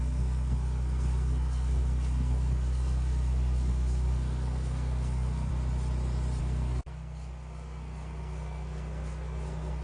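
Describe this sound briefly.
Pulsed laser cleaning machine running as it strips paint and rust from a cast-iron gear case.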